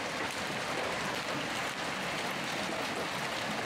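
Small hailstones falling on asphalt pavement: a steady patter of many tiny impacts.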